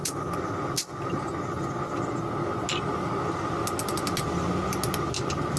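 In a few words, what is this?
hammer on anvil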